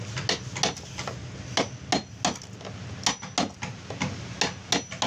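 Steel claw hammer striking a chisel, driving it into hard wood on a wooden boat hull. About a dozen sharp blows come in short runs of two or three, roughly three a second, with brief pauses between runs.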